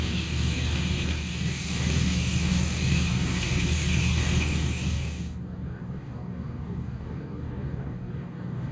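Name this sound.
sizzling meat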